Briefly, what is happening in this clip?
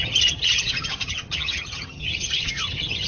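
A flock of budgerigars chirping, many calls overlapping continuously.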